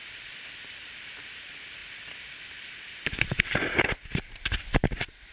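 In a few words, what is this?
waterfall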